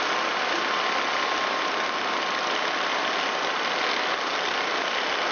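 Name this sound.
diesel engine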